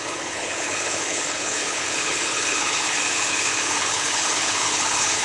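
The engine of an expedition buggy running slowly as the vehicle crawls forward over timber planks. It makes a steady hum that grows slightly louder as the buggy comes closer.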